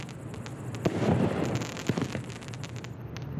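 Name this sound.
firework cake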